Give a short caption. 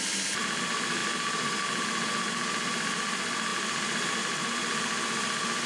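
Workshop machinery running steadily.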